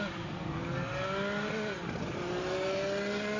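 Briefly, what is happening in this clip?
Mitsubishi Lancer Evolution IX's turbocharged 4G63 four-cylinder at full throttle down a drag strip: the revs climb and drop sharply with each quick sequential-gearbox upshift, about four shifts in all.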